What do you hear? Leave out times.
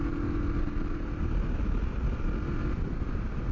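A 1973 Honda CB450 parallel-twin engine running at road speed, with heavy wind rumble on the microphone.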